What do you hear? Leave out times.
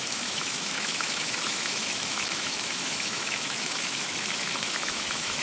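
Chicken thighs and sliced onion sizzling in oil in a frying pan, with fine crackles throughout.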